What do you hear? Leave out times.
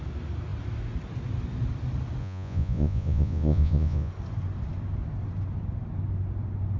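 Road traffic: a motor vehicle's engine running steadily close by.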